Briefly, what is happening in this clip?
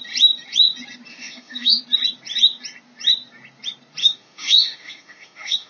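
Guinea pig squeaking.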